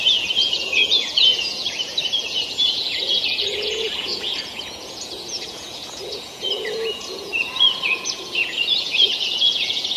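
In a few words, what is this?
birds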